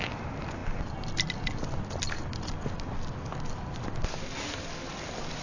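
Small metal pieces jingling in quick, irregular clinks, over a low rumble, while walking.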